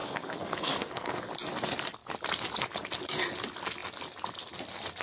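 Tahari rice with peas and potatoes boiling in a pan on high flame: a steady bubbling hiss with small pops. A few sharper clicks stand out, the loudest about one and a half and three seconds in.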